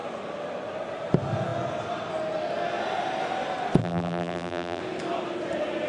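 Two steel-tip darts thudding into a Unicorn bristle dartboard, one about a second in and one about three and a half seconds in, over a steady murmur from a large arena crowd.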